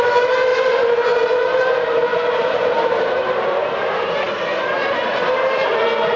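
Formula One cars' 2.4-litre V8 engines screaming at high revs around the circuit, several high-pitched engine notes overlapping and drifting in pitch, one dropping near the end.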